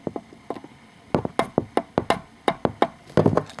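Small toy robot figures being handled and knocked together by hand: a string of irregular light clicks and taps, closest together in the middle and late part.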